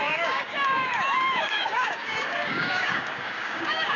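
Several voices shouting and calling out across an outdoor soccer field, overlapping and rising and falling in pitch, with no clear words.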